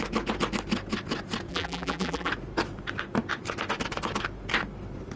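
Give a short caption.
Kitchen knife slicing a green sweet pepper into thin strips on a plastic cutting board: quick, even runs of knife taps against the board, broken by short pauses.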